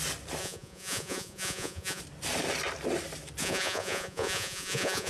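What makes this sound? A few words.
slime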